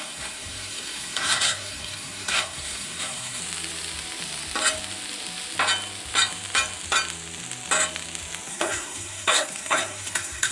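Beef patties and sliced onions sizzling on a Cuisinart 360 griddle, with a steady frying hiss. Metal spatulas scrape and clack on the griddle top a dozen or so times, at irregular intervals, as the onions are turned.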